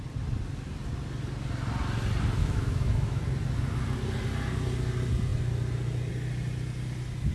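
A motor vehicle's engine running past at a distance: a low steady hum that swells for a few seconds and then fades.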